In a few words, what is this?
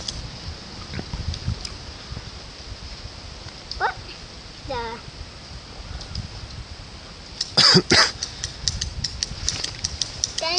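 fly reel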